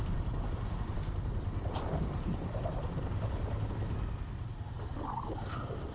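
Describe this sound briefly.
Steady low rumble of a vehicle moving along a road, with road noise and a few brief higher-pitched sounds.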